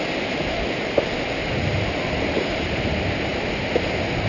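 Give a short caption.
Steady outdoor rushing noise, like wind or distant falling water.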